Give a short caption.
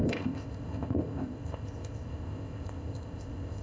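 Small clicks and taps of plastic and metal model-kit parts being handled and pressed together, as plastic carburettors and an intake are worked onto a metal engine block that won't seat.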